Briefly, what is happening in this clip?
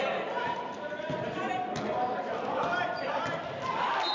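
Volleyball rally in a gymnasium: the ball is struck several times, sharp slaps off hands and forearms echoing in the hall, with players' voices calling over it.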